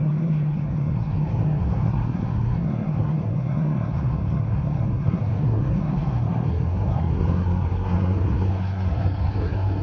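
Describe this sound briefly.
Motorcycle engine running steadily under way, heard from the rider's seat.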